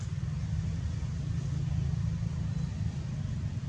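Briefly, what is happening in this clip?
Steady low rumble with no clear rhythm or pitch changes.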